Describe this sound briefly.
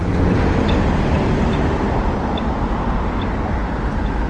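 Road traffic at a city intersection: cars passing with a steady rumble of engines and tyres. Through it runs a faint regular ticking from a pedestrian crossing signal.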